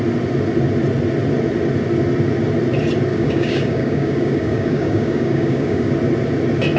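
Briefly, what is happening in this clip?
A steady mechanical hum.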